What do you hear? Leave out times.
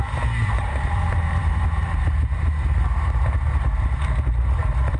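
Honda Rancher ATV engine running steadily while riding on a dirt road, a heavy, even low rumble picked up by a camera mounted on the ATV's front rack.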